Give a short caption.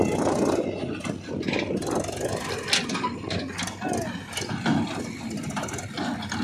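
Mahindra tractor's diesel engine running as it pulls a steel tipping trailer, with the trailer rattling and clanking throughout.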